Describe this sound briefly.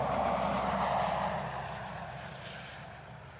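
Land Rover Defender 90 P300's 2.0-litre turbocharged four-cylinder petrol engine and tyres driving past.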